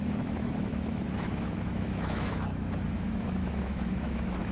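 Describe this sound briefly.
ATV engine running under way on a trail, with wind noise on the microphone. The engine note holds steady.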